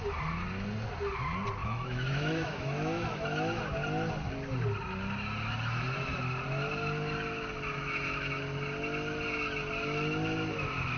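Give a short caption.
Nissan Cefiro A31's swapped-in RB26DETT twin-turbo straight-six, heard from inside the cabin, revving up and down again and again as the car is drifted.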